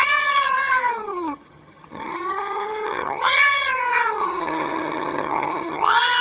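A domestic cat meowing four times in a row: long, drawn-out meows, each swooping up and then down in pitch, the third the longest.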